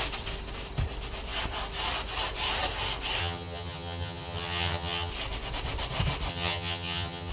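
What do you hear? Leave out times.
Paper towel rubbing across a painted board in repeated, irregular wiping strokes over wet acrylic paint.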